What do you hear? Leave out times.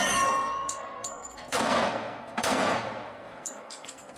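Four shots from a Llama Minimax .45 ACP pistol at an uneven pace.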